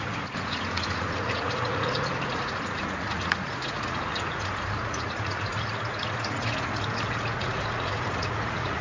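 Water splashing and trickling steadily in a garden koi pond, with a low steady hum underneath and a single sharp click about three and a half seconds in.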